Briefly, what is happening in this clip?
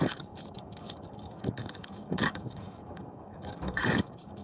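Steel scissors cutting plain printer paper.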